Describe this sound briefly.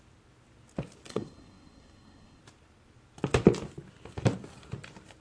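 A sticky mixture of white school glue, shaving cream and foaming body wash being stirred in a plastic tub, giving a series of short clicks.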